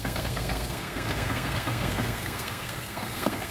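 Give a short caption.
Butter sizzling in a frying pan while a wooden spatula stirs and scrapes through it, with a fine crackle throughout.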